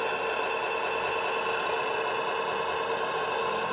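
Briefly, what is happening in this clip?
Radio-controlled model Scania truck running, a steady mechanical whine with a fixed pitch.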